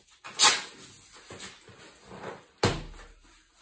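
Gloved strikes landing on a hanging heavy punching bag: several thuds at uneven intervals, the hardest about half a second in and near the end.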